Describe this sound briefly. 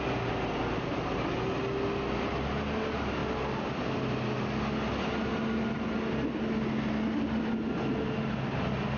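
Valtra T214 tractor's six-cylinder diesel engine working under load on a silage clamp, its revs rising and falling as it climbs and pushes grass up the pit.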